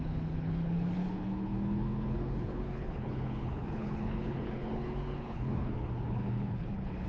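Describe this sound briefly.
Motorcycle engine running under way.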